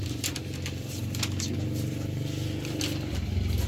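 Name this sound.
engine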